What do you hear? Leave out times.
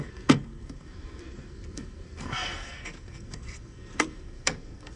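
Hands refitting parts into the back of a BMW E60 plastic headlight housing.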